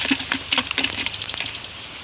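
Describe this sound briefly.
Steady high-pitched insect drone in weedy marsh ground.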